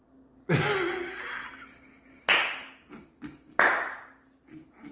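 A man bursting into loud laughter: a drawn-out first laugh, then two sharp explosive bursts and a few smaller chuckles near the end.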